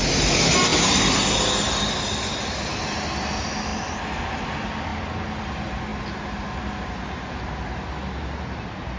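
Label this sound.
traffic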